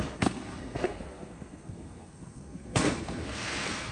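Fireworks going off: a few sharp bangs in the first second, then a louder bang about three seconds in, followed by about a second of crackling.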